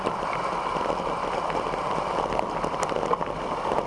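Fat tires of a Voltbike Yukon 750 electric bike rolling downhill on a loose gravel road: a steady rumbling hiss from the tires on the gravel, with a few sharp ticks of stones and rattles.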